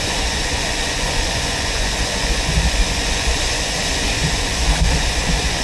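Steady rushing of the Misol-Ha waterfall's single plunge into its pool, with a few low thumps, the sharpest about five seconds in.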